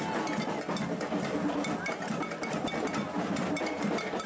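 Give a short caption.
Loud street-march noise: a steady hubbub from a moving crowd, with many quick, irregular sharp knocks and claps.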